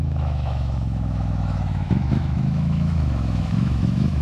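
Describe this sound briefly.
Polaris Scrambler XP 1000 ATV's twin-cylinder engine through an aftermarket RJWC exhaust, revving up and down repeatedly under throttle.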